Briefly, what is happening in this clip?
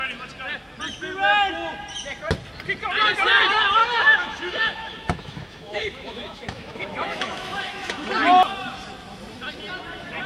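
Shouts and calls of footballers on the pitch.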